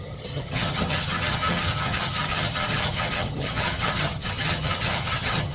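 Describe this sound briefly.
Carrot being grated on a stainless steel box grater on a wooden board.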